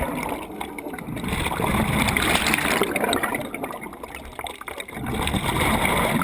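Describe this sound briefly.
Scuba diver breathing through a regulator underwater.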